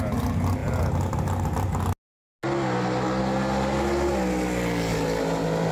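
Vintage drag-race car engines running: first a rough, loud engine sound, then, after a brief dropout about one and a half seconds in, a steadier engine hum that eases slightly lower in pitch about halfway through.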